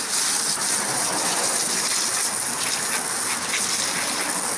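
Garden hose spraying water in a steady hiss, with pattering and a few light clicks.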